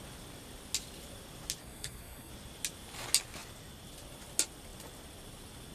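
A handful of irregular sharp clicks and taps over a steady outdoor hiss, the loudest about three seconds in.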